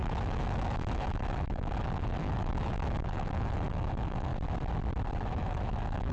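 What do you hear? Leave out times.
Car driving along a country lane, picked up by a dashcam inside the car: a steady mix of engine and tyre noise with a constant drone.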